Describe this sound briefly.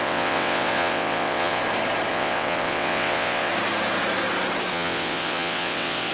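Heavy trucks' diesel engines labouring as they pull up a slope, with tyre and road noise from the passing traffic.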